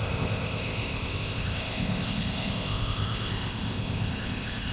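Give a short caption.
Racing kart engine heard close up from on board.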